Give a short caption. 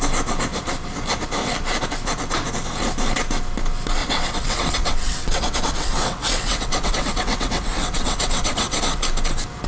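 Soft 6B graphite pencil sketching on paper: faint, irregular scratchy strokes, some short and some drawn out.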